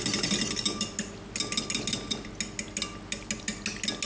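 Metal spoon clinking rapidly and irregularly against a ceramic bowl while stirring yeast into lukewarm milk to dissolve it, with a short pause about a second in.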